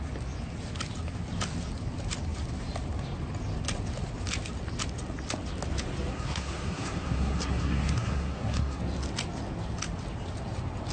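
Bypass pruning shears snipping through the roots of a bougainvillea root ball, a short sharp click at each cut, about one every half second to second at an uneven pace, over a low steady rumble.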